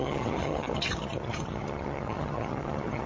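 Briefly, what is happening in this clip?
Close-miked mouth sounds of a man eating boiled potato: soft chewing with scattered wet clicks and smacks, over a steady hiss.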